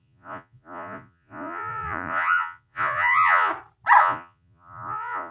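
Three-day-old newborn puppies whining and squealing: a run of high, wavering cries, some short and some drawn out for about a second.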